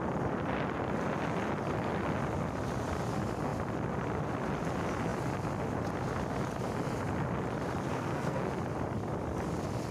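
Steady wind blowing across the microphone, with small sea waves washing onto the shore underneath.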